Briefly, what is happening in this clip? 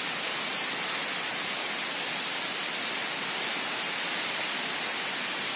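Swollen, muddy floodwater torrent rushing and churning: a steady, loud rush of water.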